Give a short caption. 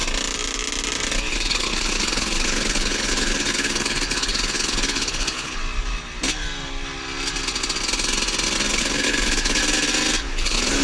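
Two-stroke motorcycle engine running and revving, its pitch climbing and falling back again and again.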